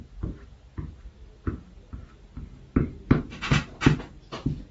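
Small squeegee dragged back and forth over a mesh screen stencil, spreading chalk paste in short scraping strokes about two a second, fainter at first and stronger from about halfway.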